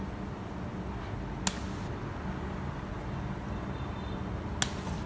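Two sharp finger snaps about three seconds apart, over a steady low hum.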